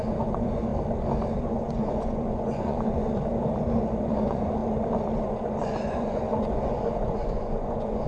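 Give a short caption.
Wind rushing over a bike-mounted action camera's microphone, with road-bike tyres rolling on asphalt at speed: a steady, heavy rushing noise with a low hum under it. There are a few faint ticks.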